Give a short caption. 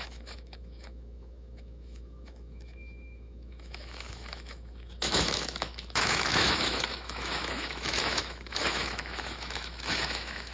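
Thin plastic garment bag crinkling and crackling as it is handled and pulled open.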